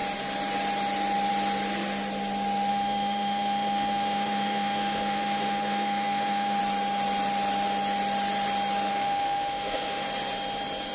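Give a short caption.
Turbine of an HVLP paint sprayer running steadily with a constant high whine, blowing air down the hose to the spray gun as polyurethane varnish is sprayed.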